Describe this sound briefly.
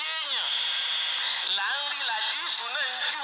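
A voice speaking loudly and continuously, thin and tinny as if through a radio or phone line.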